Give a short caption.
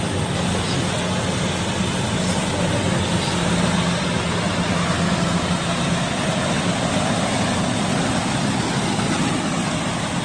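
Gatra rice combine harvester running steadily while it cuts and threshes rice, a continuous engine and machinery drone with a low hum.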